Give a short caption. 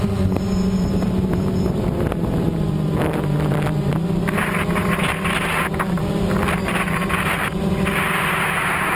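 DJI Phantom quadcopter's motors and propellers humming, heard through the camera mounted on the drone, the pitch stepping up and down as the rotor speeds change.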